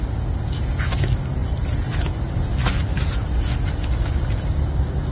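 Socked feet squelching through soft, wet mud, several short steps between about a half and three and a half seconds in, over a steady low rumble.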